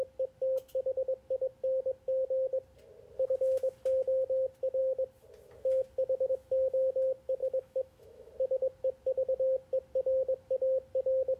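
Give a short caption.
Morse code (CW) from an Icom IC-746PRO transceiver: a single steady tone of about 550 Hz keyed on and off in short and long elements, dits and dahs, with short gaps between words and faint clicks above it.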